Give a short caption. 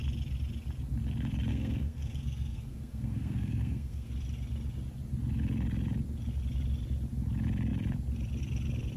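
F2 Savannah cat purring loudly while asleep.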